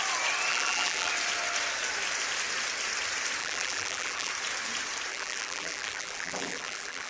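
Steady, loud hiss of water spraying down onto crates of freshly harvested shrimp.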